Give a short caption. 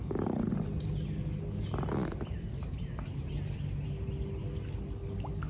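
Crickets chirping steadily in a high, continuous chorus.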